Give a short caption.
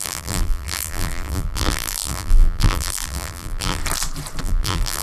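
Glossy foam-bead slime being squeezed and kneaded by hand, popping and crackling in quick, irregular bursts as trapped air bubbles break.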